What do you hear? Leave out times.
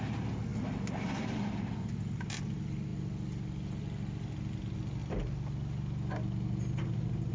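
Pickup truck engine idling steadily, with a few sharp metal clinks and one knock as a tow line is hooked to the front of a truck.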